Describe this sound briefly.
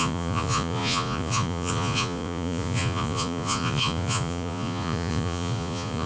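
Hard plastic parts of a Honda snowblower's chute-control joystick housing clicking and tapping as they are handled and fitted together.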